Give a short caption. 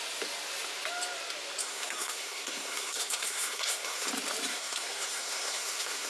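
Scattered small plastic clicks, taps and rustling of gloved hands working at wiring plugs under a car's dashboard.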